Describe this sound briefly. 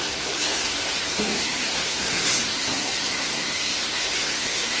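Water jetting from holes in a PVC pipe and splashing into a lobster holding tank, a steady rushing. A couple of brief knocks cut through it.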